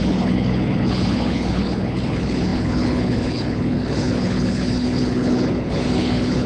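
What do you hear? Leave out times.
Spar-rounding machine running, its ring-mounted cutter head circling a glued-laminated wooden mast blank and planing it round. A loud, steady mechanical hum over the continuous hiss of wood being cut.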